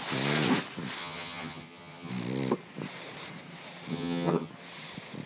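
A pug making a low, pitched purr-like rumble as it breathes while being petted, four short rumbles about two seconds apart with breathy hiss between them.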